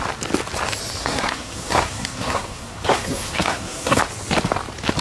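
Footsteps walking on a dry dirt trail strewn with fallen leaves, at a steady pace of about two steps a second.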